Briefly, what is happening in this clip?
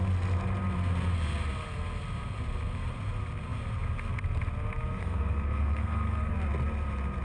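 Off-road vehicle engine running as it drives over sand dunes, its pitch rising and falling with the throttle. A heavy low rumble of wind on the camera microphone runs under it.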